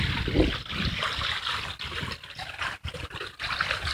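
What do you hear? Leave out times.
Sea water lapping at shore rocks and trickling back off them in small, irregular washes.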